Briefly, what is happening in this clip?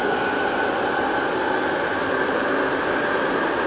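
London Underground 1996 Stock train's traction motors whining as the train accelerates.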